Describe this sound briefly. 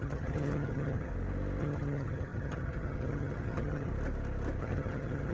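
Adventure motorcycle engine on an off-road trail ride. The revs climb and drop again and again with throttle and gear changes, over a steady low rumble, with a few sharp knocks.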